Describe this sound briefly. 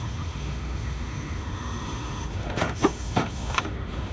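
Small electric motor and gear drive of an RC rock crawler whining as it climbs rock, with a thin steady high whine.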